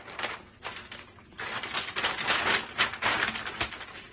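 Plastic vacuum-sealer bag crinkling and rustling in the hands as a cardboard baking soda box is slid into it, in uneven crackly bursts with a short lull about a second in.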